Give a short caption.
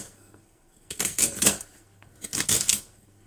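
Kitchen knife chopping a bunch of celery stalks on a cutting board: five quick runs of chops, each several strokes, with short pauses between.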